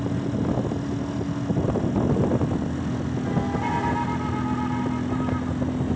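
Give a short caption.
Road noise from inside a moving vehicle.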